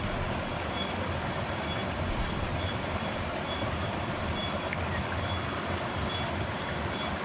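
Steady rushing of a mountain stream, with a short high-pitched note repeating about every two-thirds of a second over it.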